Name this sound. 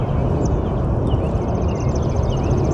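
bird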